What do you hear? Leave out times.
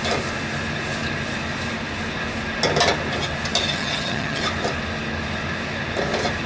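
Corn and squid being stir-fried and tossed in a steel wok over a gas flame. The metal ladle scrapes and clacks against the pan as the food tumbles.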